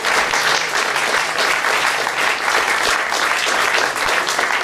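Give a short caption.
Audience applauding: dense, steady clapping from a full room.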